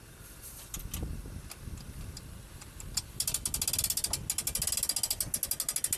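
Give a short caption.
Boat trailer hand winch being cranked.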